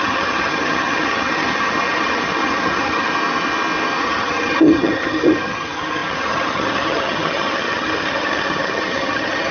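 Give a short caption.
Electric hot-air heat gun blowing steadily, its fan giving a constant whine, as it heat-shrinks a PET bottle onto a wooden mould.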